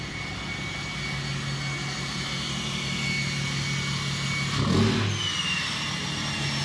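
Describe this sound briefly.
2008 Ram 2500's Cummins 6.7-litre inline-six turbo-diesel running at low speed, growing louder as the truck backs in close.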